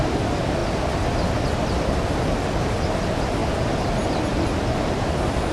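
Steady outdoor background hiss, with a few faint, high, short bird chirps in the distance at several points.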